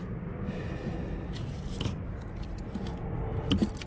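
Crappie being shifted by hand inside a plastic cooler, giving a few short knocks and clicks, one about two seconds in and a cluster near the end, over a steady low rumble.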